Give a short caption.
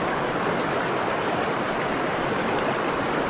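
Mountain river flowing: a steady, unbroken rush of water with no pauses or changes.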